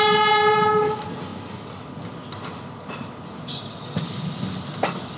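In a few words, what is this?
train horn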